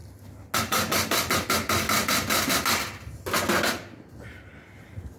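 A quick, even run of about a dozen sharp metallic knocks, about five a second, then a shorter run: flat steel kebab skewers loaded with lamb knocking against a steel tray.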